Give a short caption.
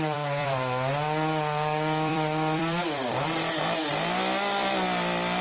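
Chainsaw running at high revs while carving wood, its engine pitch dipping and recovering again and again as the chain bites into the wood and comes free.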